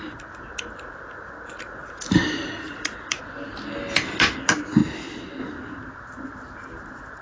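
A few sharp clicks and light knocks of drawing pens being handled and set down on a wooden table. There is one soft knock near the middle, then a quick run of four clicks about four and a half seconds in, the second of them the loudest.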